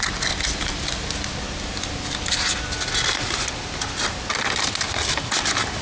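Rustling and crinkling with scattered light clicks and scrapes as small items and paper are handled, loudest in a cluster about four and a half to five and a half seconds in.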